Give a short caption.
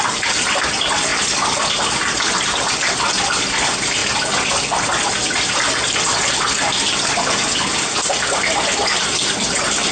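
Decorative rock water fountain: thin streams of water falling steadily and splashing into a shallow stone pool.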